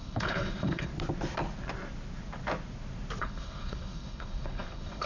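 Handling noise: a series of light, irregular clicks and knocks as carded die-cast toy cars in plastic blister packs are handled and swapped for the next one, over a faint steady room hum.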